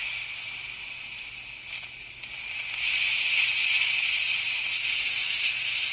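Compressed air hissing from a pneumatic blow gun, blasting debris out of the head stud holes in a Honda D16 engine block so the studs can bottom out cleanly. The hiss grows stronger about three and a half seconds in.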